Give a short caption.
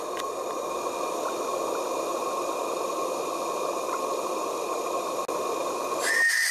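A live-steam garden-railway locomotive hissing steadily while it stands.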